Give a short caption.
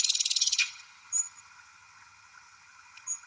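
Nightingale singing: phrases of rapid clicks, clear whistles and quick rising notes that end in a dry, buzzing rattle.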